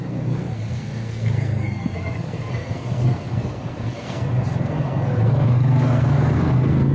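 Motorcycle tricycle engine running as it approaches and comes alongside, the engine hum growing clearly louder about four and a half seconds in and staying loud, over general street traffic.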